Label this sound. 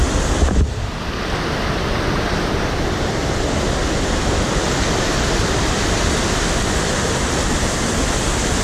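river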